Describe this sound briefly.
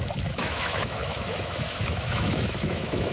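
Water rushing around a kayak moving on a river current.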